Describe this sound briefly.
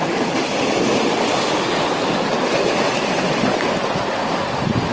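Sea waves washing against shoreline rocks: a steady wash of water, with a few short sharp ticks here and there.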